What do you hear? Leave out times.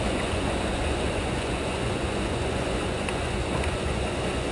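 Steady rushing of turbulent water churning in the tailwater below a hydroelectric dam, an even noise with no breaks.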